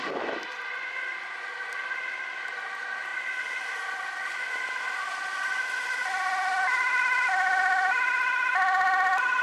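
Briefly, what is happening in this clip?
Two-tone sirens of emergency vehicles, several sounding at once, each switching between a high and a low note.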